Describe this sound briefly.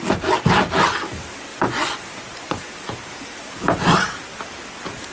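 A knife cutting raw beef on a wooden cutting board.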